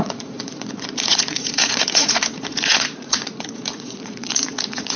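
A baseball card pack's wrapper crinkling and tearing as it is opened by hand: a run of irregular crackles, loudest about three seconds in.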